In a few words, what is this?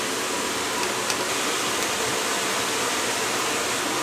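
machine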